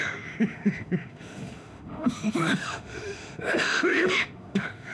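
A man coughing in several rough bouts, the loudest near the end: a sick man on oxygen fighting for breath.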